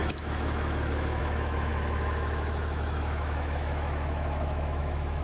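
Pierce fire truck's diesel engine idling steadily, a constant low hum.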